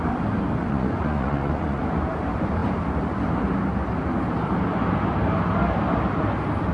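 Steady rumble of road traffic and general city noise, with no single event standing out.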